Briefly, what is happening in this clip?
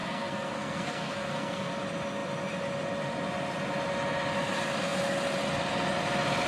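John Deere 8R-series tractor's diesel engine running under load as it pulls a wide corn planter past, with a steady whine over the engine and the planter's rattle.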